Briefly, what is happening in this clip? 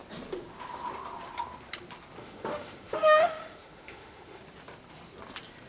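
Hall room noise from a waiting audience: scattered rustles, shuffles and small knocks.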